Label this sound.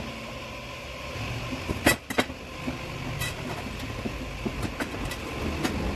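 workshop noise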